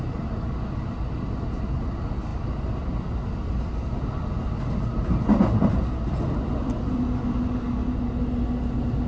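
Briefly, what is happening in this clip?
Running noise heard inside an electric train in motion: a steady rumble of wheels on rail.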